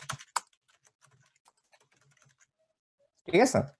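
Typing on a computer keyboard: a quick run of keystrokes at the start, then fainter scattered taps over the next couple of seconds.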